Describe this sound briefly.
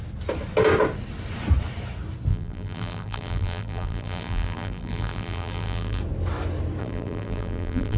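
Cat eating chopped carrot from a ceramic bowl: soft, faint chewing and licking.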